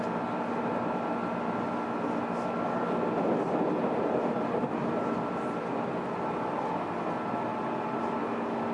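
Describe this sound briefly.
JR East 205 series electric train heard from inside its motor car while running at a steady speed. The traction motors and gears give a steady whine of several held tones over the continuous rumble of wheels on rail, with a few faint clicks.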